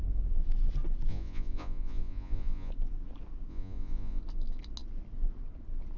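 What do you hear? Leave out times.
Tabby-and-white domestic cat eating dry kibble: repeated crunching and chewing with sharp clicks, over a steady low rumble.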